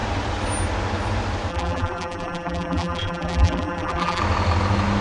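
Steady road traffic: cars driving past, with continuous engine and tyre noise.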